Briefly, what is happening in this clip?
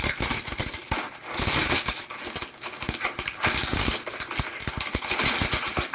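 Skincare product packaging being opened by hand.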